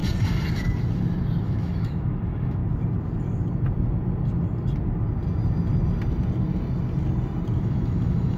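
Steady low rumble of road and engine noise inside a moving car's cabin at around 70 to 80 km/h.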